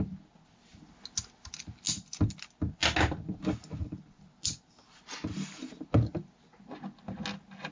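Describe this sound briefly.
Scattered small clicks, taps and scrapes of a 3D-printed plastic airsoft pistol frame being handled.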